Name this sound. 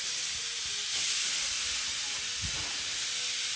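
steak sizzle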